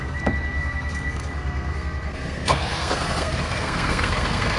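Tata diesel truck engine being started from the cab: a sharp click about two and a half seconds in, after which the engine runs louder and steadier.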